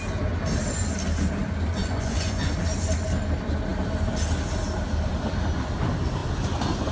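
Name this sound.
freight train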